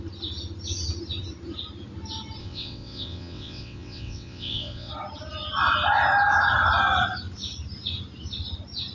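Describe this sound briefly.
Small birds chirping rapidly and continuously in the background.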